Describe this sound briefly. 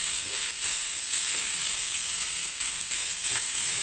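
Sliced bamboo shoots sizzling in hot oil in an aluminium wok, stirred with a spatula that now and then scrapes and clicks against the metal.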